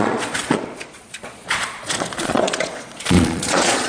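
Hand tools and engine parts being picked up and handled at a workbench: a string of clicks, knocks and light rustles, with a heavier thump about three seconds in.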